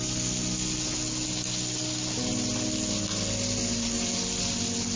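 Pot of ramen broth heating on a gas burner: a steady hiss as it works up toward the boil, with soft sustained low tones underneath.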